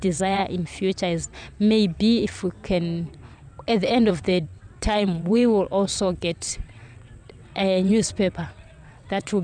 At the time of this interview, Linda is working as a National Volunteer with the Basilwizi Trust and she tells here about her work with the Media Clubs based in local schools and Basilwizi’s newsletter. Linda wants to become a journalist, to gain the skills and position of representing the Tonga people and their culture in Zimbabwe and beyond. Her vision is to establish a newspaper in ChiTonga….
The entire interview with Linda is archived here:
Zimbabwe, November 2012